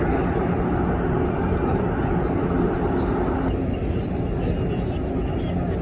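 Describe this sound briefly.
Steady outdoor din of indistinct crowd voices mixed with a low machinery hum.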